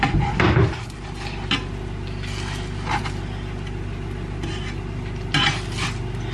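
Spatula knocking and scraping against a nonstick frying pan while a pancake is turned, with scattered clicks and one louder knock with a thump about half a second in, over a steady low hum.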